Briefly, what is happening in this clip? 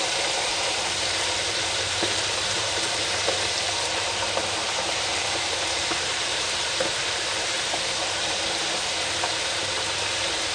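Pork skins deep-frying in an electric deep fryer: a steady sizzle and bubbling of hot oil, with scattered small pops.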